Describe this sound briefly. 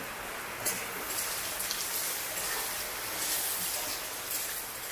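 Chopped onions and bay leaves sizzling in hot oil in a metal kadai, a steady frying hiss. A metal spatula stirs them, with a few sharp clicks and scrapes against the pan.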